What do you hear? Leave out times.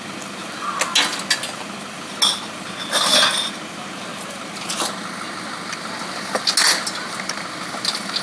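Small back-loader garbage truck's engine idling steadily, with clatters and knocks of trash and a plastic wheeled bin being handled at the rear hopper.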